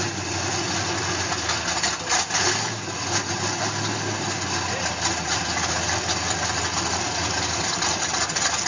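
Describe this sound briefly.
A motor vehicle engine running steadily at idle, a continuous low rumble with mechanical noise over it.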